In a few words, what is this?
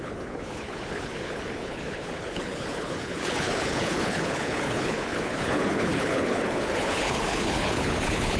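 ocean waves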